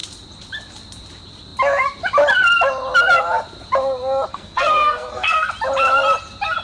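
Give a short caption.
Young beagle hounds baying on a rabbit track: a run of barks, several voices at times overlapping.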